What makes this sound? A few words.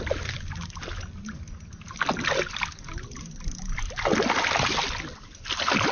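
fish splash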